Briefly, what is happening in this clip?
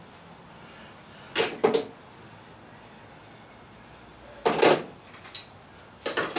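Steel hand tools clanking and clinking as they are put away in a metal rolling tool chest, with its drawers opening and shutting. The clanks come in irregular clusters, some ringing briefly, with a couple of quiet pauses between.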